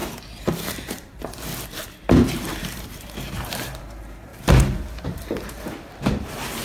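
A large batch of slime being lifted and dropped, landing with three heavy thuds about two and a half seconds apart and a softer one near the end as it goes onto the wooden table and into a plastic storage bin.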